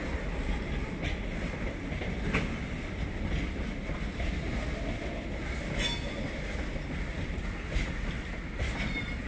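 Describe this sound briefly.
Loaded covered box wagons of a freight train rolling past: a steady rumble of wheels on rail, with irregular clicks and knocks over rail joints and a high wheel squeal held throughout.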